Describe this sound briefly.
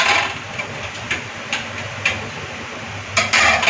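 Stainless steel plates and lids clattering as they are handled and set down on a kitchen counter, in two bursts.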